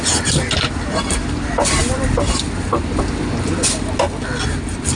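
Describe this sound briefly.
Milk shark being cut on an upright fixed blade on a wet wooden board: rubbing, scraping cuts through flesh and skin.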